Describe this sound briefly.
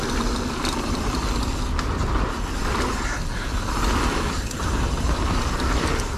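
A mountain bike ridden fast down a trail of roots and rocks: a steady heavy rumble of wind on the camera's microphone, with the bike's chain and frame rattling and knocking over the rough ground.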